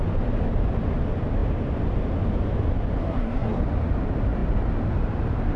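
Large waterfall in heavy flood flow: a steady, deep rush of falling water, heaviest in the low end.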